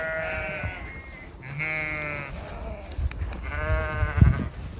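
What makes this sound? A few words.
sheep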